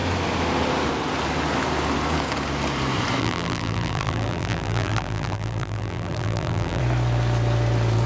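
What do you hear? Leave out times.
Supercar engine idling with a deep, steady drone.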